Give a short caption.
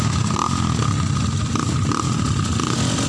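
Trail motorcycle engine labouring up a steep dirt hill climb, a steady low rumble with a few short higher bursts of revs.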